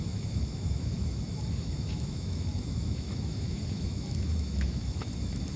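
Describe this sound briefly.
Insects chirping in a steady high trill over a low, even rumble.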